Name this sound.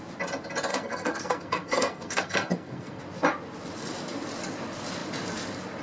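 metal parts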